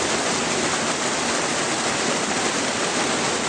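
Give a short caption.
Floodwater rushing past in a loud, steady, unbroken wash of water noise.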